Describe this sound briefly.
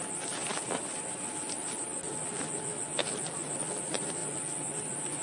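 Steady high-pitched insect chirring, with a few sharp clicks from a small blade cutting wheat stalks.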